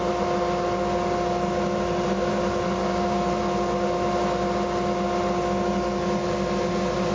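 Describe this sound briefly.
Homemade two-stage dust collector running steadily, drawing in fine sawdust: a constant motor-and-blower hum with several held tones over a rush of air.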